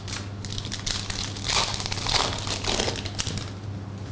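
Foil trading-card pack wrapper crinkling for a couple of seconds as it is torn open and the cards are pulled out.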